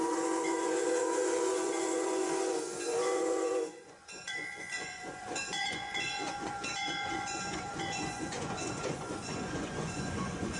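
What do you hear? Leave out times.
A steam locomotive's multi-note chord whistle sounds the grade-crossing signal: long, long, short, long.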